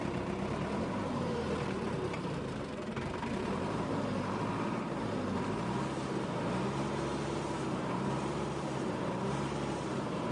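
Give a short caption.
A truck engine running steadily, its pitch rising and falling over and over.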